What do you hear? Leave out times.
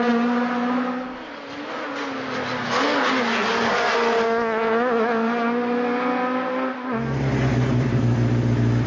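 A VW Golf GTI 16V hillclimb car's four-cylinder engine at full throttle, its pitch climbing and dropping with each gear change.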